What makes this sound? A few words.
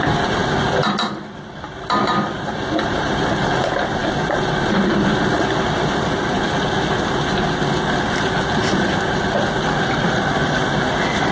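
saucepan stirring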